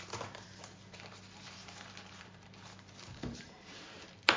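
Baking parchment rustling and crinkling as a roll of puff pastry is pulled from its package and unrolled on a wooden counter, with a brief, louder crackle of the paper near the end.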